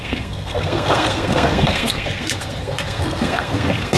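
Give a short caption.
Sounds of a small fishing boat on the water: a steady low rumble of water and wind around the hull, with irregular knocks and slaps against the boat.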